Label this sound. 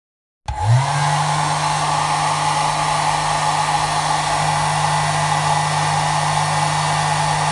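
hair dryer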